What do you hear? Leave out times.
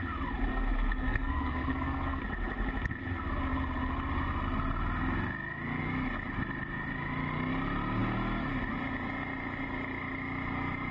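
Motorcycle engine heard from on board while riding, its pitch rising and falling several times as the rider speeds up and eases off.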